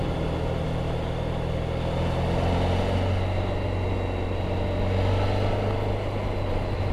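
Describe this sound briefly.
Motorcycle engine running steadily at cruising speed under constant wind and road noise.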